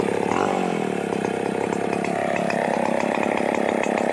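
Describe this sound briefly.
Petrol chainsaw running at high revs and cutting into the trunk of a felled tree at the stump.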